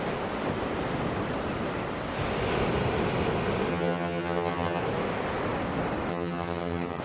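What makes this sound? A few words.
sea waves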